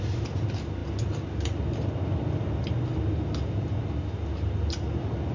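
Scattered small clicks and taps of a fork against a plate of fried noodles, with chewing, over a steady low background hum.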